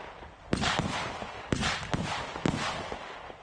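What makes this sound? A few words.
fireworks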